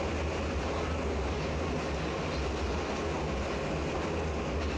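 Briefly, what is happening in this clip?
Prague metro train running through a tunnel, heard from inside a crowded car.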